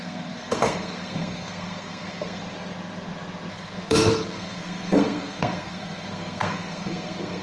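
A serving utensil clinking and knocking against a stainless steel pot as food is scooped out, about six separate strikes with the loudest about three and a half seconds in, over a steady low hum.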